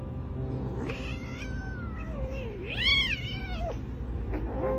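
Small kitten mewing during rough play-fighting: a few high, sliding mews, the loudest a rising-and-falling call about three seconds in.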